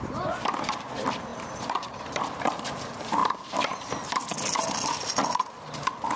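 Handball rally: the small rubber ball smacking off the concrete walls and floor and off players' hands in a quick, irregular run of sharp cracks, several a second at times.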